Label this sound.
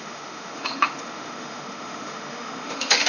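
simmering curry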